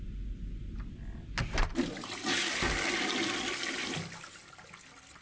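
Toilet flushing: a couple of sharp clicks about one and a half seconds in, then rushing water that swells and slowly dies away, cut off suddenly near the end.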